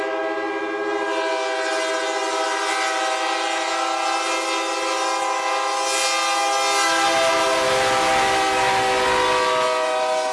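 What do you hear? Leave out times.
Norfolk Southern diesel locomotive's air horn sounding a chord in two long blasts.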